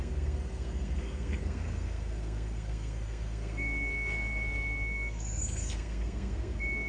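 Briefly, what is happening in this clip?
A heavy machinery engine runs with a steady low rumble, its note rising and falling. A warning beeper sounds about seven long single-pitch beeps at uneven spacing.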